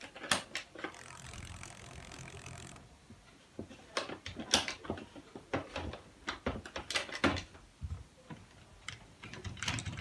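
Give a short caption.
The bare chassis of a Hornby Pug 0-4-0 model locomotive.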